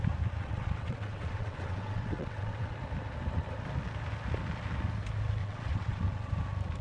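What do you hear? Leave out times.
A vehicle travelling over a dirt road: a steady low engine and road rumble, with small scattered crackles from the rough surface.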